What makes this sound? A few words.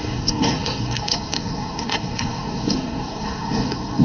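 air rifle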